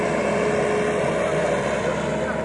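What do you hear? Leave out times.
Tata Hitachi EX200LC excavator running under load while digging, its diesel engine and hydraulics working steadily, with several sharp clanks of the steel bucket against rock and dirt.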